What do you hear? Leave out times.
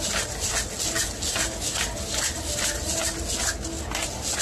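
A seasoning shaker shaken over a frying pan of sliced sausage and onions.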